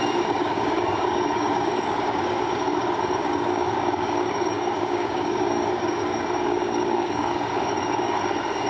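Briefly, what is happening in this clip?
Sikorsky S-64 Skycrane helicopter hovering together with a smaller helicopter: a loud, steady rotor and engine drone with a steady high whine over it.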